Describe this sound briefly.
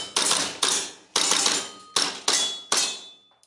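WE Glock 17 Gen5 gas blowback airsoft pistol in an SMG conversion kit firing about a dozen single shots in quick succession, with metallic clangs and ringing from BBs striking steel targets.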